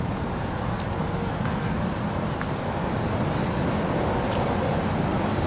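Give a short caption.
Insects droning steadily at a high pitch, over a low background hum of outdoor noise.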